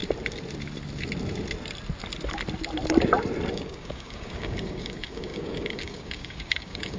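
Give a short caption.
Underwater sound picked up by a submerged camera.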